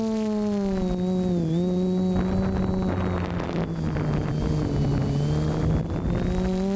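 FPV quadcopter's motors and propellers humming close to the onboard microphone, the pitch dipping and rising with throttle. From about two seconds in, wind rushes over the microphone as the drone flies fast forward, and the hum drops slightly in pitch. The wind rush fades and the hum rises again near the end.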